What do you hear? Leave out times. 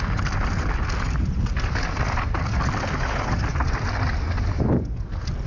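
Wind rushing over the microphone of a mountain bike descending at speed, with knobby tyres rolling on dry dirt and stones and the bike rattling over rocks.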